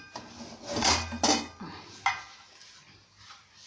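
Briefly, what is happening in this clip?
A cooled-down pressure cooker being opened: its metal whistle weight and lid knock and clank, ringing briefly.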